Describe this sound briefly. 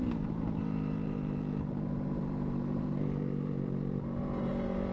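Straight-piped Yamaha R3 parallel-twin motorcycle engine, running with only headers and a mid pipe and no muffler.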